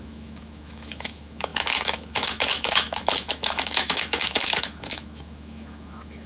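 Rapid crinkling and crackling of a small plastic glitter sachet being handled, from about one and a half seconds in until about four and a half seconds in.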